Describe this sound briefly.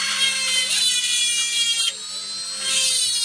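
Handheld electric rotary tool running with a steady high whine, its bit drilling into a pool ball.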